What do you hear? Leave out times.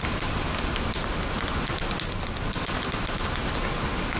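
Cockatiel pecking and crunching pellet food from a plastic dish.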